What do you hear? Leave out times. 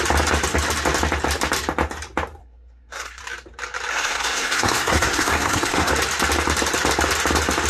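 Steel balls clattering in a mechanical pachinko machine.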